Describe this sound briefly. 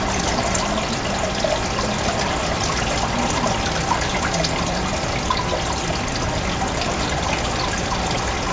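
Steady trickling and splashing of water in a large fish tank, with fine crackles throughout, as from the aquarium's circulation.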